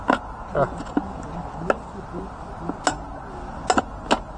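Several sharp plastic clicks and knocks as a clear plastic rat bait station is handled and its lid and parts are fitted together. The loudest clicks come about three and four seconds in.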